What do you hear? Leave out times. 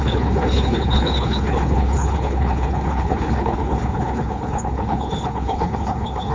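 Shantui crawler bulldozer's diesel engine running steadily as it pushes sand, with its steel tracks rattling and giving small scattered squeaks.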